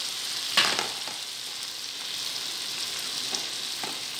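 Sliced mushrooms sizzling in a frying pan with sautéed onion, garlic and tomato, a steady hiss, just after being added. A sharp knock sounds just under a second in, with a couple of faint knocks later.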